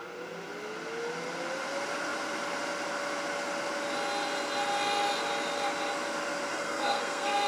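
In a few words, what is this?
router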